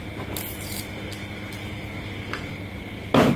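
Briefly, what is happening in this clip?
Clear plastic cake collar being handled as it is wrapped around a cake layer: faint rustles and ticks.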